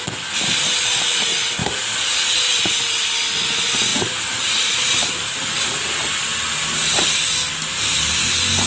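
Cardboard box and plastic wrap torn and rustled by hand, with scattered sharp crackles, over a constant high hiss and a faint steady hum.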